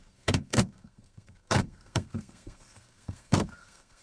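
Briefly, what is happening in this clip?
A quilted silver thermal fabric being handled and pressed into place: rustling and crinkling, with several sharp knocks against the van's interior panels.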